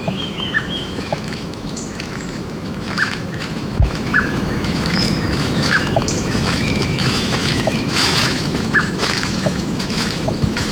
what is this
Soundscapes > Nature
030 BAMBOO BLACKBIRD BIRDS WIND
bamboo, birds, blackbird, wind